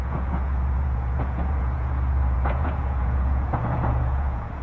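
Single-car diesel railcar running slowly into a station, with a steady low engine drone and a few scattered clicks from the wheels and rails.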